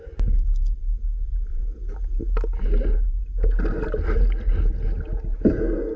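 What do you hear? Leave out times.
Muffled underwater sound picked up by a camera in a waterproof housing.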